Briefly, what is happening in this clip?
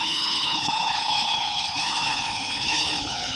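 Electric motors and propellers of a DIY VTOL RC plane in flight: a high whine with many overtones that rises and falls with the throttle.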